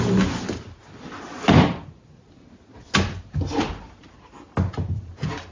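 Knocking and thumping: one loud thump a little under two seconds in, then about five softer knocks at irregular intervals.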